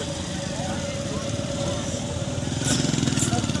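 A motorcycle engine running close by, getting louder toward the end as it comes past.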